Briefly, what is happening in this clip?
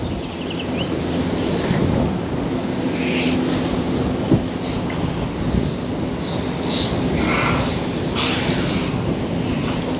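Outdoor wind noise on the microphone, with a steady low hum underneath and a few faint high chirps.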